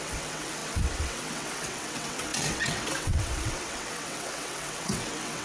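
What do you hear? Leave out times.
Scattered light knocks and a couple of sharp clicks from handling a helping-hands clamp and the XLR connector held in its alligator clips, over a faint steady hum.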